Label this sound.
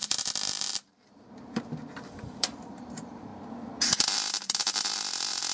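welder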